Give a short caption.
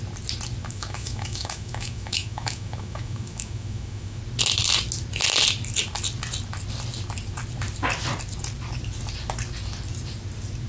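Capuchin monkey crunching and chewing a monkey biscuit: a run of small, crisp crunches.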